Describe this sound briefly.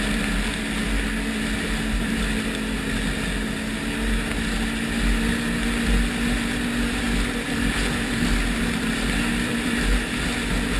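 Ski-Doo Renegade 1200 snowmobile's three-cylinder four-stroke engine running at a steady cruise, its pitch dipping and rising a little with the throttle, under wind noise.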